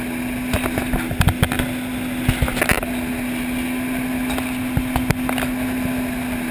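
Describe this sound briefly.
Personal watercraft engine running at a steady cruise: a constant, even drone.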